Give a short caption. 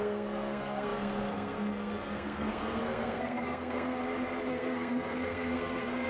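Dodge Ram Cummins diesel pickup running hard under load as it pulls a weight-transfer sled, its engine note edging up in pitch.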